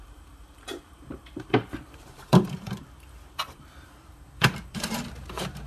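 A handful of separate short knocks and clicks, about five, the loudest a little past halfway and near the end: a plastic milk bottle and its screw cap being handled and set down on a tabletop.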